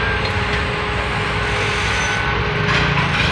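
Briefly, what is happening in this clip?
Heavy diesel construction machinery running steadily: the low engine rumble of the cranes holding a concrete girder.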